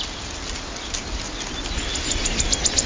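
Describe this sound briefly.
Birds singing in open country.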